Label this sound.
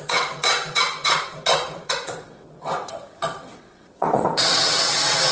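grinder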